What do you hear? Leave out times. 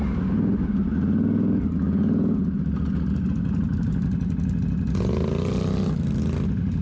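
Can-Am Renegade XMR ATV's V-twin engine running under throttle while riding, its pitch rising and falling with the throttle.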